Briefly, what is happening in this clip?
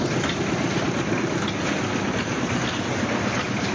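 Engine-driven concrete mixer machinery running steadily, an engine's loud steady running overlaid with a dense mechanical rattle.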